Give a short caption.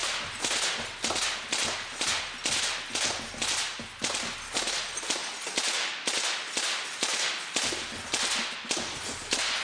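SMG 22 belt-fed full-auto .22 pellet gun firing continuously in rapid shots, with light bulbs bursting as the pellets hit them.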